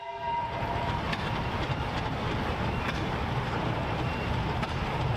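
A steam whistle with several tones sounding together cuts off just after the start. Then comes a steady low rumble and hiss from a steam traction engine running as it moves along the track.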